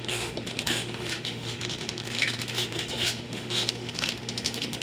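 Soft, irregular little clicks and scratches of a plastic comb being handled and turned over in the hands, over a faint steady hum.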